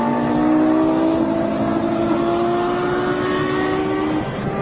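A car engine accelerating hard at speed, its note climbing slowly and steadily for about four seconds before it drops away near the end, over a steady rushing noise.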